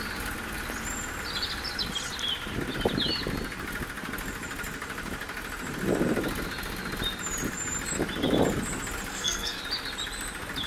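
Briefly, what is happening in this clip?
Small electric gear motor of a cardboard RC tractor running steadily with a thin whine as it pulls its loaded trolley, while birds chirp and a few low thumps come and go.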